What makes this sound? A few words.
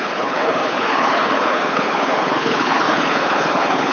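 traffic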